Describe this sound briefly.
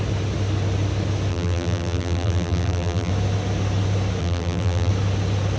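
Scania P94 truck's diesel engine running at a steady, constant speed, powering the hydraulics of its Fassi F380 loader crane as the boom is raised.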